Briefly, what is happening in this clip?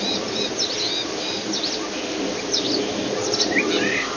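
Small songbirds chirping and twittering over a steady background hiss.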